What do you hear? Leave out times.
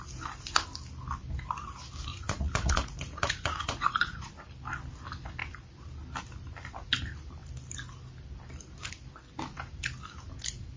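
Close-miked chewing of a bite of frozen red bean and taro ice cream bar with the side teeth.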